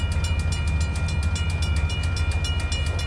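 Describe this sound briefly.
Railroad crossing bells ringing steadily over the low rumble of a passing freight train.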